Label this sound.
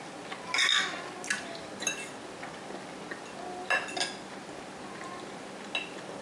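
cutlery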